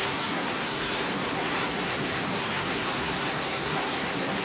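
Heavy hail and rain falling hard: a loud, dense, steady noise of countless impacts with no let-up.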